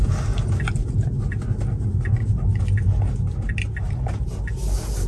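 Low, steady cabin rumble of a Tesla rolling slowly, with faint, irregular small clicks and crackles scattered throughout.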